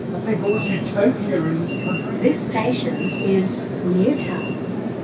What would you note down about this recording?
conspiracy ramblings from a fellow commuter on the train